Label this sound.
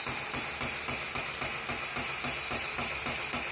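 hammer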